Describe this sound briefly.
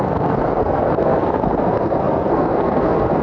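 Steady wind rush buffeting a helmet-mounted microphone at constant cruising speed, over the even low drone of a 2007 Triumph America's 865 cc parallel-twin engine.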